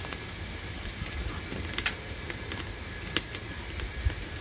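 A few light, sharp clicks or taps over a low steady rumble, the clearest about two seconds and three and a half seconds in.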